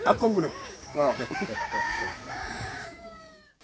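A rooster crowing once: a long held call that slides down in pitch at its end and stops about three and a half seconds in. Voices are heard briefly before it.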